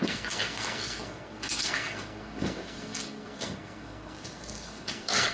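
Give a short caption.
Irregular sharp clicks, snaps and scrapes from a hand tool working fasteners loose from the top of a cardboard shipping box, a dozen or so short bursts spread unevenly.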